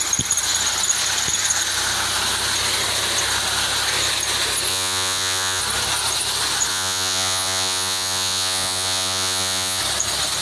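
Fiat 480 diesel tractor running with its reaper cutting through standing fodder crop: a loud, steady machine noise with a strong high-pitched hiss and whine over it.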